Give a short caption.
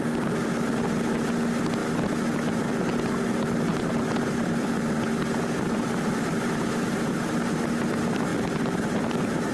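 Cessna 150's Continental O-200 four-cylinder engine and propeller droning steadily in cruise, heard inside the small cabin as an even, loud hum over a constant rush of noise.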